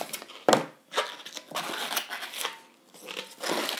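An inflated latex modelling balloon being handled and knotted by hand: rubbing and rustling of the rubber in short bursts, with a sharp snap about two thirds of a second in.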